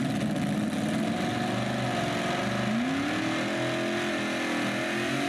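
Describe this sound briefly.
Modified pulling tractors with several supercharged engines running flat out under load as they pull the sled; the engine note rises and falls over and over.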